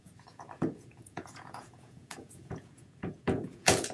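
Cardboard GPU retail box being unpacked by hand: the white outer sleeve is slid up and pulled off the inner box, giving a string of short scrapes, rustles and taps. The loudest comes near the end as the sleeve comes free.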